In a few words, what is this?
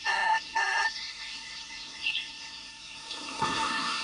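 alarm clock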